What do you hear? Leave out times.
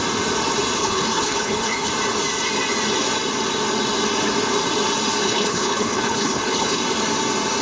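Steam locomotive moving slowly with a train of goods wagons, giving a steady hiss of escaping steam with no distinct exhaust beats.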